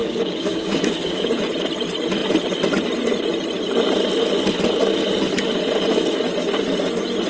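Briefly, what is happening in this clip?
Cable-driven delta 3D printer printing: its stationary stepper motors drive the dyneema cable spools, moving the lightweight print head quickly over the bed with a steady, continuous mechanical buzz.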